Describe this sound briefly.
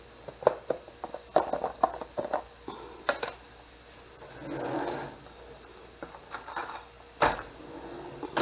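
Dishes and a plastic food container clicking and knocking as they are handled and set down on a kitchen countertop.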